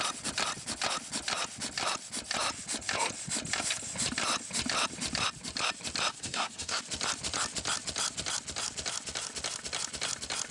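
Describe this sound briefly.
Lister Junior type A single-cylinder stationary engine running steadily with a fast, even mechanical clatter. It is an unrestored engine whose owner reports very low compression.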